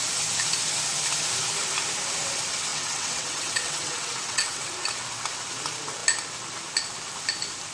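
Onion-tomato paste sizzling as it goes into hot oil in a kadhai. The sizzle is loud at first and slowly dies down, with a few light clicks around the middle.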